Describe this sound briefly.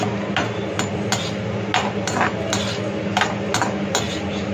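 Perforated metal slotted spoon scraping and clinking against an aluminium kadai while stirring cashews and almonds roasting in ghee.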